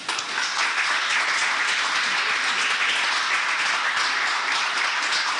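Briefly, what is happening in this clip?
Audience applauding steadily.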